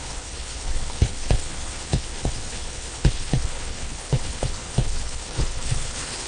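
Stylus tapping and clicking against a tablet screen while writing numbers by hand: about a dozen short, irregular taps.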